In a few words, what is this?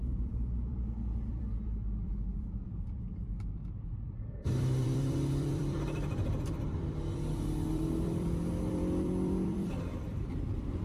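car engine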